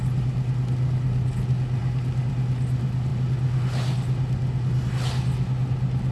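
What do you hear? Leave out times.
Car cabin noise while driving on a rain-soaked road: a steady low drone of engine and tyres on wet pavement.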